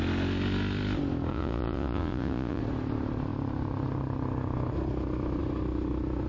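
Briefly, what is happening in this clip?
Yamaha Raptor 700R quad's single-cylinder four-stroke engine running under way.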